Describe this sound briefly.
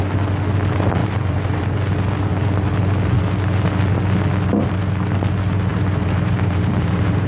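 Steady low hum and hiss of an old 1930s film soundtrack.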